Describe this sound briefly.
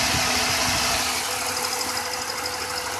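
Electric radiator cooling fans of a 2000 Chevy Impala running with a steady rush of air, over its 3.8L V6 running. The fans now switch on, a sign that the cooling fan 2 control circuit fault (code P0481) has been cured.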